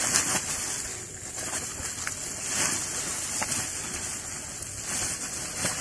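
Rustling and scraping of a sack being handled as a large reticulated python is pushed into it, over a steady rushing hiss.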